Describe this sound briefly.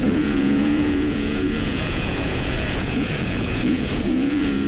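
A vehicle engine running, its pitch rising and falling several times.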